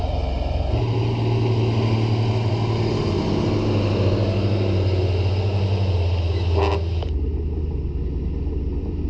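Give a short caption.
Diesel engines of Hino hauling dump trucks running under load as they drive past on a dirt haul road.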